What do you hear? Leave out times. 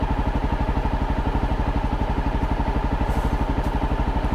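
Honda CRF dual-sport motorcycle's single-cylinder engine idling steadily while the bike stands still.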